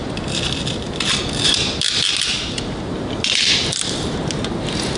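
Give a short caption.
Plastic wrap and tape crinkling and tearing in irregular bursts with sharp clicks as they are cut and peeled off a truck's steer-axle spindle. Under it runs a steady low rumble of high wind buffeting the building.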